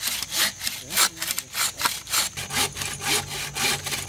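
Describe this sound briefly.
Hand saw cutting through wood in steady, even back-and-forth strokes.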